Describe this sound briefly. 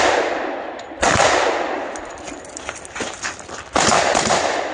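Four pistol shots from a Colt Delta Gold Cup.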